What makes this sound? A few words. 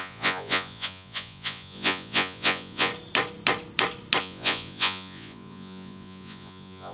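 hammer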